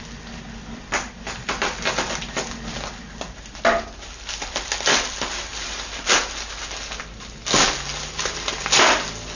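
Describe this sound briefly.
Plastic bubble wrap and tape crinkling and crackling as the wrapping is cut with a utility knife and pulled apart by hand. The sound comes as irregular sharp crackles and rustles in clusters.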